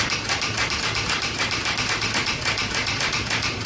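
A quick, even run of light clicks or taps, roughly ten a second.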